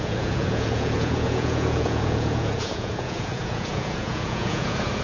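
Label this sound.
vehicle engine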